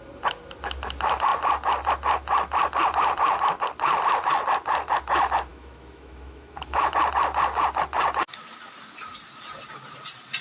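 Mini electric sewing machine stitching fabric: a fast, even needle clatter over a low motor hum. It stops about five and a half seconds in, starts again about a second later, then cuts off suddenly.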